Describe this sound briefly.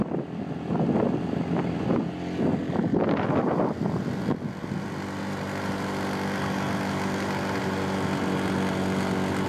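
Motorcycle engine running steadily under load on an uphill climb, heard from on the bike.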